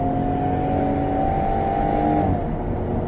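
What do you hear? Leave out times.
Jaguar F-TYPE sports car engine accelerating under load.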